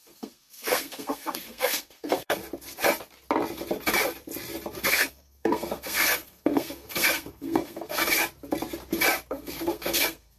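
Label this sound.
hand saw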